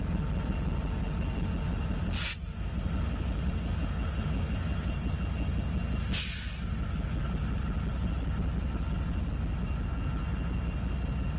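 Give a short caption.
Diesel freight locomotives running with a steady low rumble and a faint whine.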